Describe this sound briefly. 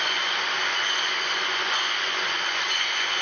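Glass bottle washing machine running: a loud, steady mechanical din with a constant high whine as its conveyor carries the bottles through.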